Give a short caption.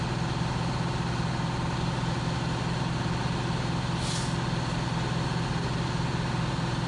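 Fire truck's diesel engine running steadily at a constant speed.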